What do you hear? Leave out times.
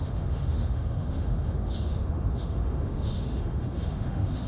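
Outdoor ambience: a steady low rumble with many short bird chirps scattered throughout.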